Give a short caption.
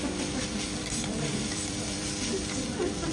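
Garlic fried rice sizzling on a steel teppanyaki griddle while two metal spatulas scrape, chop and turn it, the steel edges clicking and scraping on the plate.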